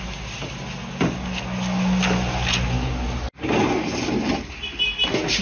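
A motor vehicle's engine running close by, a steady low drone, broken off by a sudden cut about three and a half seconds in.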